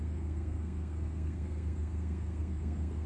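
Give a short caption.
Steady low hum with an even hiss over it, unchanging throughout; no separate strokes or knocks stand out.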